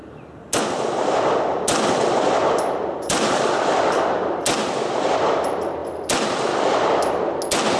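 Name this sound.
pistol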